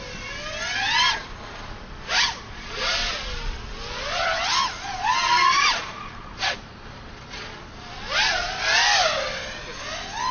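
5-inch FPV quadcopter with T-Motor 2207.5 brushless motors and Gemfan tri-blade props, its whine swooping up and down in pitch as the throttle changes in flight. The pitch climbs about half a second in, rises again around four and a half to five and a half seconds in and swoops back down late on.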